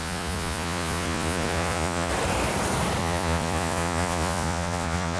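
Steady rushing of water, growing slowly louder.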